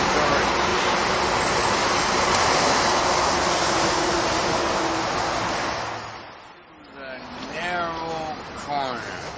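Steady, loud rushing roar of nearby city road traffic, which fades away about six seconds in; after that a man's voice is heard.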